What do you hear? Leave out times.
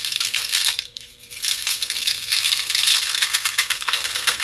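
A lemon pepper shaker shaken over fish in repeated bursts, the seasoning rattling in the shaker and falling onto aluminium foil.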